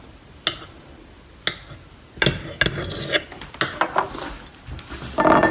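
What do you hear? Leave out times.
Table knife cutting a steamed sponge cake, scraping and clicking against the enamel plate underneath in a series of short, irregular strokes.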